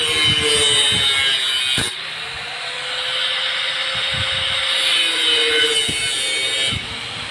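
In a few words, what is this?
angle grinder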